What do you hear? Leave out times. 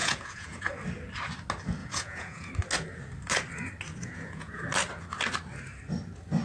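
A cardboard chocolate carton being pried and torn open by hand: a string of sharp clicks and snaps of the paperboard.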